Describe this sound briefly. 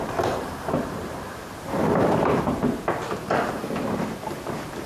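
Small clicks, scrapes and rattles of a screwdriver and the plastic armrest trim on a Toyota 4Runner door panel as its screws are taken out.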